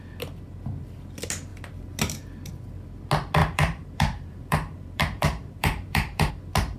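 Ball bearing being banged into the plastic hub of an Uppababy Vista rear wheel with a screwdriver: sharp knocks, a couple at first, then a steady run of about three a second from about three seconds in.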